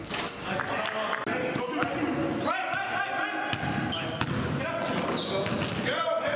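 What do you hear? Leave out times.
Basketball game sound in a large gym hall: a ball bouncing on the floor, sneakers squeaking, and players' voices.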